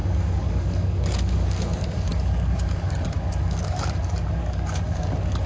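Boat engine running with a steady low drone, heard aboard the yacht, with scattered light clicks from about one and a half seconds in.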